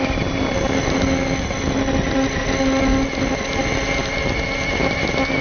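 Onboard sound of a large-scale RC truck driving over grass: a steady motor and drivetrain hum that cuts in and out several times, under a constant rush of wind and tyre noise.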